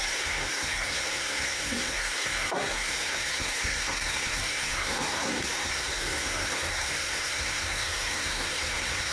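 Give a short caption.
Beef steak sizzling steadily as it sears between the hot plates of a closed Chefman panini grill press, cooked without oil.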